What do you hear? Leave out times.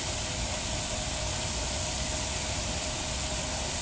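Steady mechanical drone with a constant hum and hiss.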